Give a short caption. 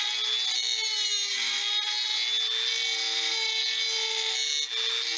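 Dremel rotary tool with a carbide burr running at high speed, a steady high whine, grinding down the high spots of a weld bead on a dirt bike engine case half.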